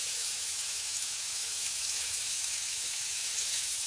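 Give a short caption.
Zucchini spirals sizzling in olive oil and chicken drippings in a frying pan: a steady frying hiss.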